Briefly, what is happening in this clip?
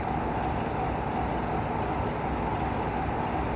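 Class 33 diesel locomotive D6575's Sulzer eight-cylinder engine idling steadily, with no change in pitch or level.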